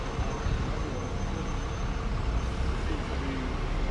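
Busy high-street ambience: road traffic including double-decker buses running by, a steady low rumble, with passers-by's voices faint in the mix.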